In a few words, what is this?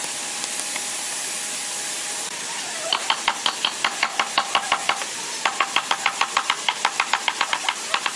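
bar clamp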